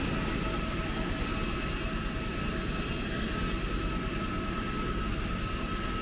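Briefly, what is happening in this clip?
Airliner's engines running steadily, heard inside the passenger cabin as a constant low rumble with a few steady whining tones above it.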